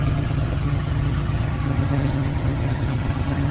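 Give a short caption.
UTB Universal 445 tractor's diesel engine running steadily under load, heard loud and close from inside the cab while it drives a rotary tiller.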